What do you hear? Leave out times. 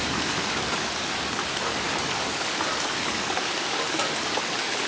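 Steady rain falling on a pond's surface and on garden foliage: a dense, even patter with small sharp drop ticks.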